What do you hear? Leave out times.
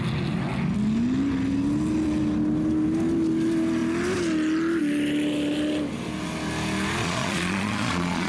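Off-road race truck engine running hard on a dirt course. Its pitch climbs, holds and drops again and again as it accelerates and lifts, with loud hissing swells as it passes close.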